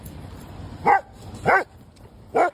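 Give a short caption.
Golden retriever barking in play.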